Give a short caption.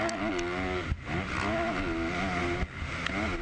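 Motocross dirt bike engine heard on board, revving up and falling back again and again as the rider works the throttle and gears around the track. There are a few sharp knocks along the way.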